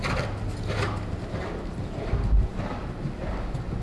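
Hoofbeats of a dressage horse moving over the arena's sand surface, a steady rhythm of soft strikes. A single low thump about halfway through is the loudest sound.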